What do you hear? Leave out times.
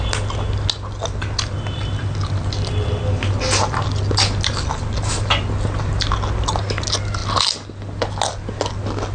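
Two people eating seafood with their hands: close-up chewing and crunching, with many short sharp crunches and clicks, over a steady low hum.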